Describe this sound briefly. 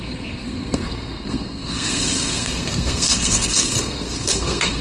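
Stiff paper-backed vinyl decal sheet and masking tape rustling as they are handled and pressed against the Jeep's body.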